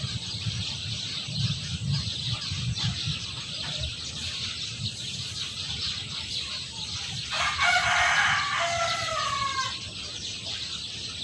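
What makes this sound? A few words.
rooster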